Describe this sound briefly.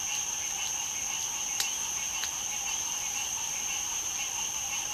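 Steady night chorus of crickets and other insects, several high trills layered together.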